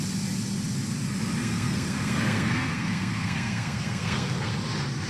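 Airbus A350's Rolls-Royce Trent XWB turbofans at takeoff thrust as the jet climbs out, a loud, steady jet noise that swells a little about halfway through.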